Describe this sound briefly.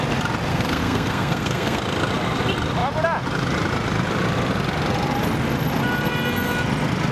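Busy city street ambience: a steady din of traffic and a crowd's voices.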